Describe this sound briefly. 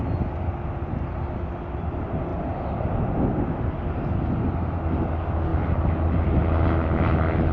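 A Boeing 737-800's twin turbofans running at taxi power: a steady low rumble with a jet hiss.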